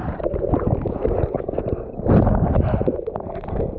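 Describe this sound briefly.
Breaking whitewater rushing, splashing and gurgling right at a camera held down in the foam, with the sound coming and going as the surf washes over it.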